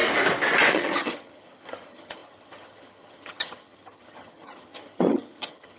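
Near-quiet room with a brief rustle about half a second in, then a few isolated soft clicks and knocks, like people shifting and handling things.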